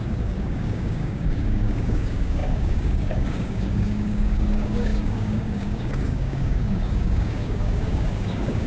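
Seaside wind buffeting the microphone in a steady low rumble, with waves washing on the rocks. A low steady drone sounds for a couple of seconds midway.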